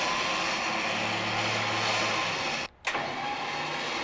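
13,000 lb OpenRoad electric winch motor and gear train running without load on its first power-up test, a steady hum with a bright whine. It stops for a moment about three seconds in, then runs again at a slightly different pitch.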